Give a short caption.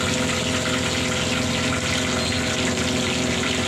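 Cumin seeds sizzling in hot oil in a steel kadhai, a steady frying hiss. A steady low hum runs underneath.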